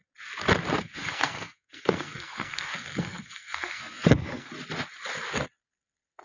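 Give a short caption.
Plastic parcel packaging, a poly mailer bag and the wrapping inside it, being cut, torn and unwrapped by hand: irregular bursts of crinkling, rustling and tearing with short pauses.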